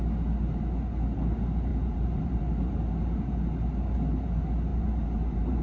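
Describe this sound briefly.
JR 313 series electric multiple unit running along the track, heard inside the leading car: a steady low rumble of wheels and running gear.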